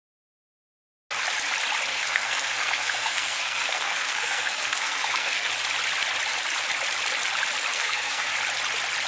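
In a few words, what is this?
waterfall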